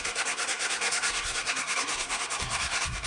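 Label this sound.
sandpaper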